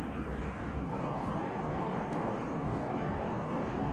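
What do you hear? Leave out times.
Steady rush of cabin noise inside an Airbus A320-214 airliner, air and engine noise heard from a forward cabin seat.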